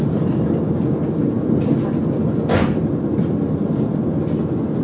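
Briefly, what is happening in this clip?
Running noise of a KiHa 40 diesel railcar heard from inside the passenger cabin at about 40 km/h: a steady low rumble of the railcar underway, with a few sharp clicks scattered through.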